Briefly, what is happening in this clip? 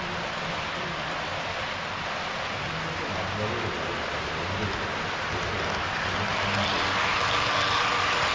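HO-scale model trains running along the layout's track.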